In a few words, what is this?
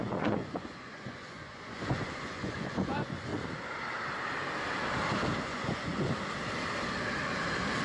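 train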